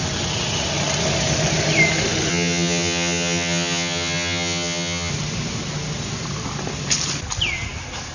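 A low, steady engine hum, with a few short, high chirps that fall in pitch, about one and a half seconds in and near the end, and some light rustling clicks near the end.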